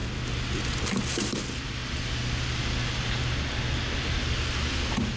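Fish and a plastic bag being handled in a white plastic cooler box: a few short knocks and rustles, the sharpest about a second and a half and five seconds in, over a steady low hum.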